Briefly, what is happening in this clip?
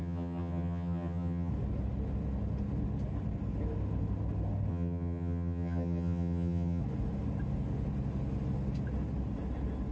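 Peterbilt semi tractor cruising at highway speed, heard from inside the cab: a steady drone of the diesel engine and tyre and road noise.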